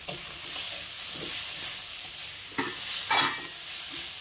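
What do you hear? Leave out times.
Onion, tomato and spice masala sizzling in oil in a metal kadai, with a flat metal spatula scraping against the pan as it is stirred: a steady hiss with a few sharp scrapes.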